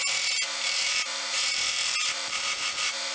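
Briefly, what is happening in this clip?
Belt grinder running with a 36-grit belt, grinding the edge of a metal sword-guard blank to profile.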